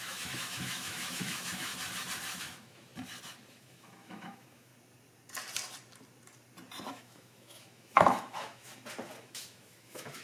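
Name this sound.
scraping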